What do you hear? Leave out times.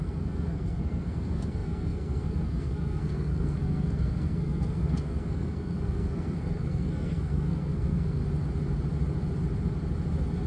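Airbus A330neo cabin noise while taxiing after landing: a steady low rumble of the engines at idle.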